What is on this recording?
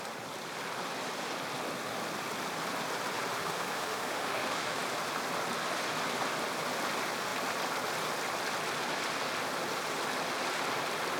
Soundscapes > Nature
Field recording taken at a small, quiet mountain waterfall. The gentle sound of the water and, in the background, the sounds of nature. Recorded with Tascam DR-05